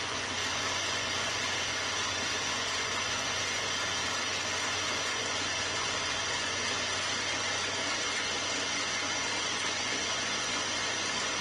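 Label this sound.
milling machine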